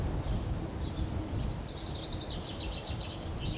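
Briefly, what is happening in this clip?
Small birds chirping.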